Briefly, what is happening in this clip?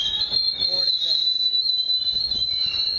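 NJ Transit passenger coaches rolling past, steel wheels giving a steady, high-pitched squeal over the low rumble of the train.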